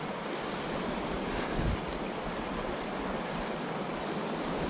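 Fast river current rushing steadily over a shallow riffle, with a brief low bump about two seconds in.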